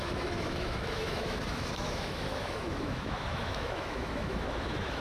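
Steady wind buffeting the microphone over the low rumble of a Onewheel XR rolling on pavement, with faint wavering tones underneath.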